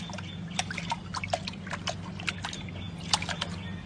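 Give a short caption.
A puppy pawing and splashing at the water in a stone lily basin: many small irregular splashes and drips over a steady low hum.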